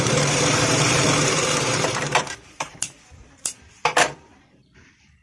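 Sewing machine running steadily as it stitches, stopping about two and a half seconds in. A few sharp clicks and knocks follow, the loudest about four seconds in.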